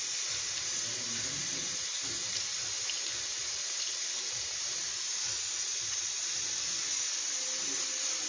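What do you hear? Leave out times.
Country chicken pieces sizzling in oil in an aluminium kadai, a steady hiss.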